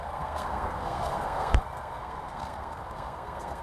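Hoofbeats of a ridden horse coming across grass toward the microphone, over a steady background hiss, with one sharp thump just under one and a half seconds in.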